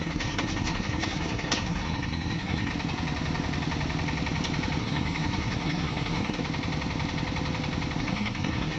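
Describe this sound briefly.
Diesel engines of a Yanmar SV08 mini excavator and a Yanmar C10R tracked dumper running steadily while the excavator digs and loads soil, with a few light knocks from the bucket and soil.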